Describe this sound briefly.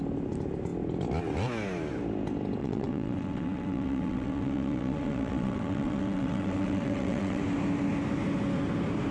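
An engine running steadily with a constant drone.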